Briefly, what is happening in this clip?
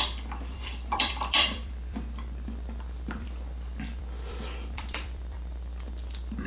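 Close-miked crab legs being cracked and their shells snapped apart by hand, with chewing of the crab meat.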